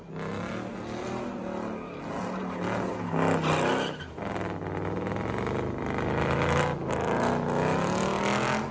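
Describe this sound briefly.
A car's engine revving hard.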